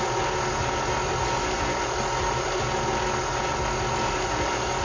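Electric tilt-head stand mixer running steadily, its flat beater turning through creamed butter-and-sugar batter in a glass bowl.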